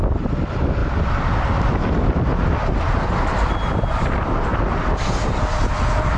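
Gusty wind buffeting an outdoor microphone, a continuous uneven rumble, with passing road traffic.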